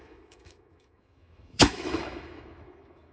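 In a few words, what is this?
musket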